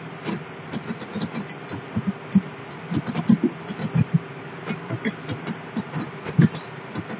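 Computer keyboard typing: faint, irregular key clicks, with a louder keystroke about halfway through and another near the end.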